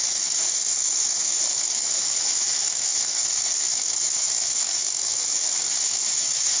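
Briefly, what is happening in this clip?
MAG (gas metal arc) welding arc crackling and sizzling steadily without a break, with spatter, as a vertical-up fillet weld is laid.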